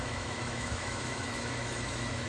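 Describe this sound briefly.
Steel castle nut being turned by hand on a freshly cut 5/8-11 bolt thread, giving faint, evenly spaced clicks over a low shop hum; the thread is still a little tight.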